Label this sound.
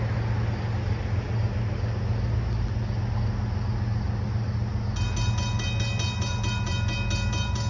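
crossing bell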